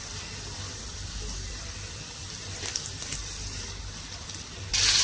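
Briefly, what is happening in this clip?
Flour-coated chicken legs deep-frying in hot oil in an iron pan, the oil sizzling steadily.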